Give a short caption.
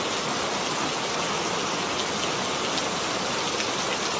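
Steady rain: an even hiss of many small drops, unchanging in level.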